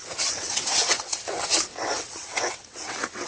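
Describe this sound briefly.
Ten-day-old Labrador puppies suckling at their mother's teats: a run of irregular wet smacking and clicking with a few small squeaks.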